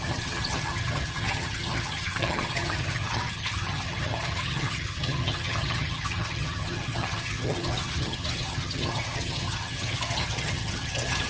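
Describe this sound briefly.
Small courtyard fountain trickling into its pool, faint and steady, with a steady low hum underneath.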